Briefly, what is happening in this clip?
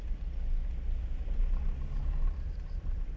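Steady low rumble of a Ford car's engine and tyre noise on a wet street, heard from inside the cabin while driving slowly.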